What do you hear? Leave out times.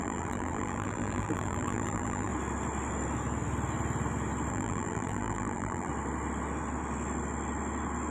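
Diesel engine of heavy road-construction machinery running steadily, with no pauses or revving.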